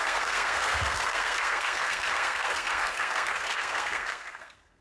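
Audience applauding, a dense patter of many hands that dies away near the end. A brief low thump about a second in.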